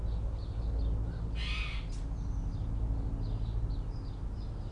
Emerald Dove Dr, Santa Clarita, CA, USA - Sunday Soundscape
This morning I captured a whole slew of Sunday morning sounds including many hummingbirds, a neighbor and his dog, cars, planes, helicopters.
California, United States of America, 14 June 2020